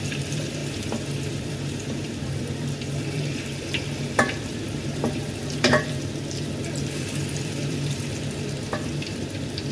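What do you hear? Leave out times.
Flour-battered cauliflower florets deep-frying in a wok of oil over medium heat: a steady sizzle and bubbling, with a few light clicks as a fork turns the pieces against the wok.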